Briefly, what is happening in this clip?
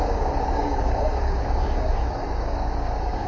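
A vehicle engine idling with a steady low rumble, with faint voices talking underneath.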